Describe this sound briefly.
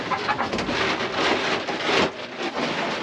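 Chicken feed poured from a paper sack into a plastic barrel feeder.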